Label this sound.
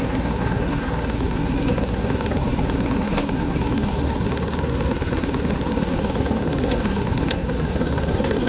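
baler engine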